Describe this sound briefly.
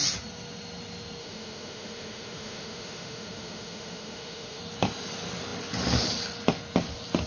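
Henry cylinder vacuum cleaner running with a steady hum and suction hiss.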